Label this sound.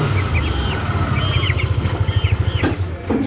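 chicken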